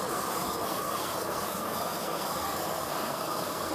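Large hose-fed propane torch burning at full flame against cement board, a constant, even rushing noise.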